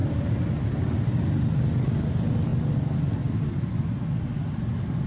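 Loud, steady outdoor background noise, heaviest in the low range, that cuts in abruptly with no distinct events or animal calls standing out.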